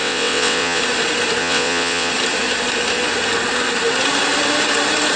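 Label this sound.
blender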